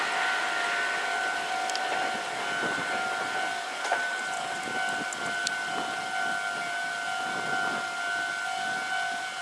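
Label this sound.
train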